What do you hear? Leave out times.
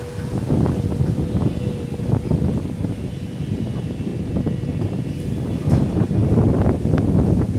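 Wind buffeting the microphone over city street noise, with a faint steady hum that comes and goes.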